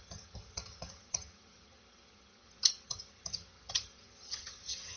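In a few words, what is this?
cotton swab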